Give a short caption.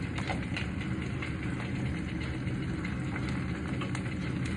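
An egg frying in a pan: a steady sizzle with scattered small pops throughout.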